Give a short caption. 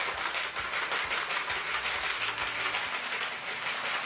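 A metal cocktail shaker being shaken hard, with ice rattling and clattering inside the tin in a fast, continuous rattle.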